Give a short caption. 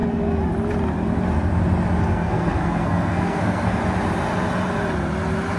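Case TV450 compact track loader's diesel engine running at working speed while it grades dirt. Its whine dips briefly in pitch again and again as the machine works.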